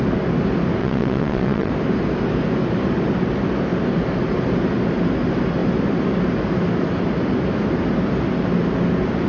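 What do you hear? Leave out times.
Steady rumble of an NJ Transit Bombardier bilevel commuter train pulling away down the station track.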